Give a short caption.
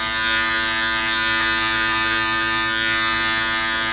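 Electric hair clipper running with a steady buzzing hum as it cuts up the side of a man's head with a #3 guard, its lever opened all the way.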